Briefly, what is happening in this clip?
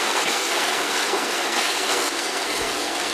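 Shrimp pad thai noodles sizzling as they stir-fry in a stainless steel skillet, turned with a wooden spatula, with a few soft knocks of the spatula against the pan.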